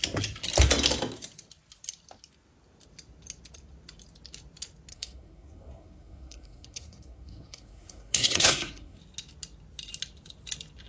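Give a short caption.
Small diecast toy cars handled in the fingers: scattered light clicks and clinks of metal bodies, plastic wheels and fingernails.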